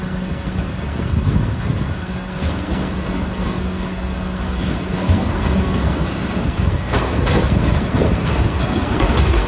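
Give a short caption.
A JR West 201 series electric commuter train passing on the tracks, its wheels clicking repeatedly over rail joints and points.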